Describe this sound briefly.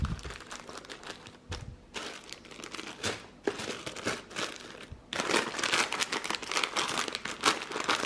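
Aluminium foil and plastic snack wrappers crinkling and rustling in irregular bursts as food is packed into an insulated lunch bag.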